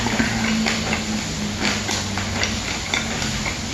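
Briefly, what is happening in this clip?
Close-up chewing of hot-chocolate-soaked bread with the mouth closed: soft, wet mouth sounds with a few scattered small clicks.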